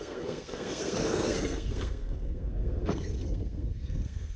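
Wind rumbling on the microphone over an Arrma Kraton 6S electric RC truck driving across rough dirt and launching off a jump, with two sharp knocks about two and three seconds in.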